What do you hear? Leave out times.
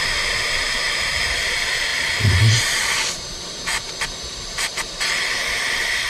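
Compressed air hissing steadily through a Stuart 10V model vertical steam engine that fails to run: the air seems to be blowing past an unseated slide valve.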